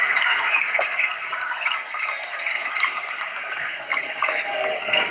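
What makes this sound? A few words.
applause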